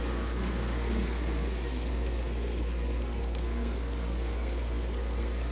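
O gauge model passenger train rolling along three-rail tubular track, a steady rumble with a low hum underneath.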